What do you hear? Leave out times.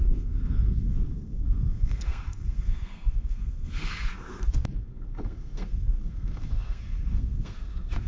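Scuffs and knocks of shoes and hands on rock as a hiker down-climbs a rocky crack, over a steady low rumble on the camera's microphone.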